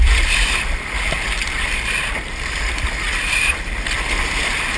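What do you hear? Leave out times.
Epic V10 Sport surf ski being paddled through choppy sea: water splashing at the bow and repeated paddle strokes swishing through the water, over a low rumble.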